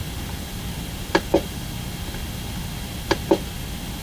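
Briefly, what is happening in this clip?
Clicking of an Ender 3D printer's rotary menu knob being pressed and released as its LCD menu is worked: four quick double clicks.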